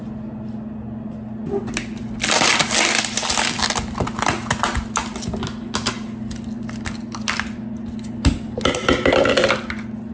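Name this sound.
ice cubes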